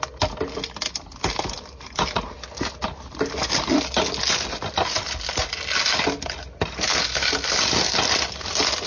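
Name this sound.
plastic wrap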